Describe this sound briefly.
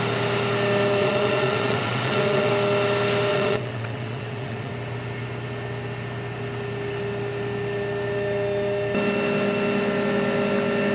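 Fire-brigade turntable-ladder truck's engine running steadily, a loud mechanical hum with several held pitches.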